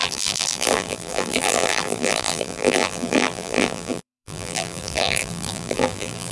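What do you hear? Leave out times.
Close-up crunching and chewing of dry, crumbly clay chunks: repeated sharp bites and gritty grinding between the teeth. The crunching is interrupted by several brief dead-silent gaps where the recording is spliced.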